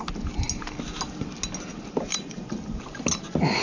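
A few small clicks and knocks from a caught pike being handled in a plastic kayak, with a short rushing hiss near the end.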